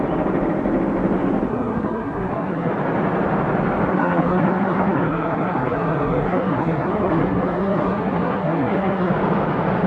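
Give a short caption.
Class 01 steam locomotive 01 2066 working hard up a steep grade, just out of sight, its exhaust merged into a steady, loud rumble with no clear beat.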